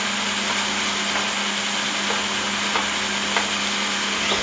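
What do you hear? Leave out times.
Steady background hum and hiss with a constant low tone. It is broken by a few faint short scratches and ticks of a pen moving on paper.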